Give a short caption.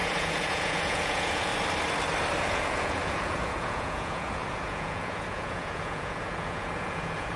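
Large vehicle's engine running close by.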